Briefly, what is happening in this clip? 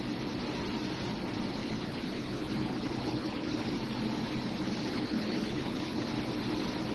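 CNC plastic pipe threading machine running steadily while it cuts a tapered thread on a short PVC pipe.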